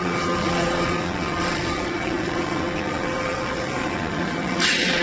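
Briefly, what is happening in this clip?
Steady hum of factory machinery, holding several constant tones.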